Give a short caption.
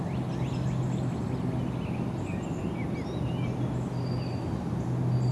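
Birds chirping and calling, short whistles and trills coming and going, over a steady low hum.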